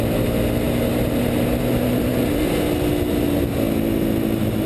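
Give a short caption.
Quad bike (ATV) engine running under way on the road, its pitch rising and falling with the throttle through the bends.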